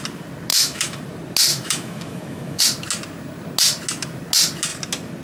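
Piezo igniter from a barbecue grill being fired over and over, about seven sharp snaps roughly a second apart. Each snap is followed a fraction of a second later by a lighter click.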